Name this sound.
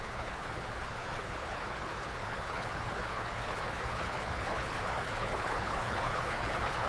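rain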